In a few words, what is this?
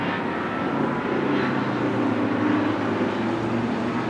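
car engine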